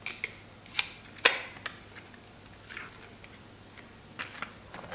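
Scattered light clicks and taps from a laptop and its tools being handled after a RAM upgrade, with one sharper knock about one and a half seconds in.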